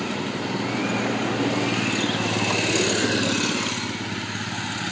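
A motor engine running steadily, a low even hum under a rougher noise, which swells slightly toward the middle and eases off near the end.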